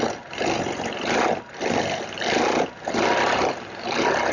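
Longarm quilting machine stitching in short runs of about half a second to a second, stopping and starting several times as it quilts feather shapes.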